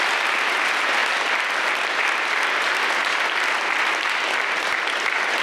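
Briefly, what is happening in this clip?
Loud applause from a hall full of schoolchildren: dense, even clapping that starts abruptly.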